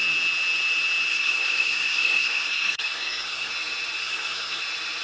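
Cordless drill spinning a Ford V8's oil pump through the distributor hole with a priming tool: a steady motor whine that drops a little in level about three seconds in and stops just before the end. The pump is priming the engine, pushing oil to the bearings before a first start, with oil pressure already showing.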